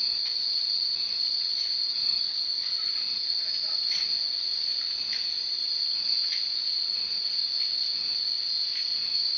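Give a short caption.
Hanging wind chimes ringing now and then in the breeze.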